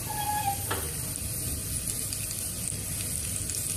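Cumin seeds sizzling and crackling in hot ghee in a small steel tempering pan, with a few faint pops: the tadka stage, the seeds letting out their flavour.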